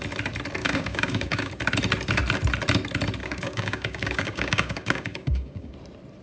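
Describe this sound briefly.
Fast typing on mechanical keyboards, a dense clatter of keystrokes.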